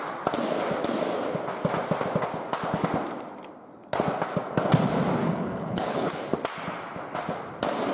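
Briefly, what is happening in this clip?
Gunfire in a firefight: many rifle shots in quick clusters and bursts throughout, each cluster trailing off in an echo.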